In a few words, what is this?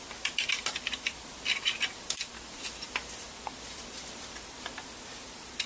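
gun rail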